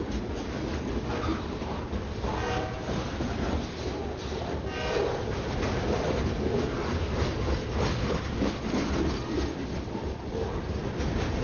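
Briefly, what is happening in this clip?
BNSF diesel freight train passing close by.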